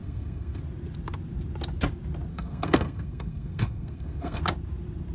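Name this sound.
aircraft cabin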